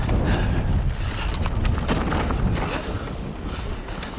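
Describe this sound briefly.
Wind buffeting the camera microphone of a mountain bike at speed on a dirt trail, a loud steady rumble. Over it the tyres and bike frame rattle, with many sharp clicks and knocks.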